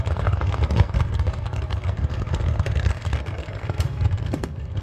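Fireworks bursting in quick succession: a continuous low rumble of booms with many sharp crackles, easing off near the end.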